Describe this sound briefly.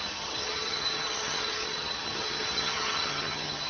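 G-Tech cordless handheld vacuum running with its powered turbine brush, worked back and forth over carpet to pick up dust and fluff. There is a steady high whine over the motor, and the lower hum swells and dips with each stroke.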